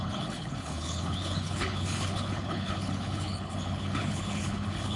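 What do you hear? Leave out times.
Crawler bulldozer working: its diesel engine runs under load, its pitch dropping and picking back up several times, while the steel tracks clank and squeal.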